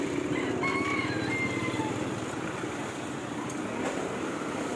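Street traffic, with a small engine running close by in a steady, fast putter.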